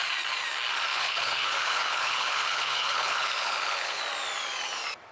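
Corded electric drill running under load, boring a hole through a clear acrylic sheet. Its whine falls slightly in pitch over the last couple of seconds, then cuts off abruptly about five seconds in.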